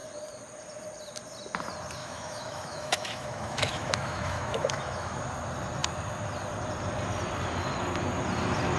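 Tissue-paper tinder catching and burning: a soft rush of flame that grows steadily louder, with a few sharp crackles. Insects chirr steadily in the background.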